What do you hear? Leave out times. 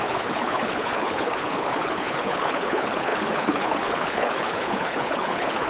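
Shallow, rocky river running over and between stones: a steady, faint rush of flowing water.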